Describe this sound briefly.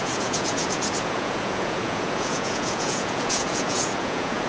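Child's watercolour brush flicked quickly across watercolour paper, the bristles brushing in three bursts of rapid short strokes, over a steady background hiss.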